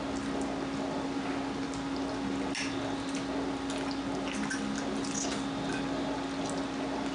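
Close-miked eating sounds from a seafood boil: soft wet chewing and squishing of corn on the cob and shellfish, with a few faint ticks and one sharp click about two and a half seconds in, over a steady low hum.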